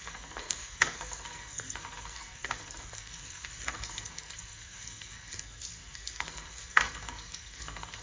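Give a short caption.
Minced garlic sizzling in hot oil in a non-stick wok.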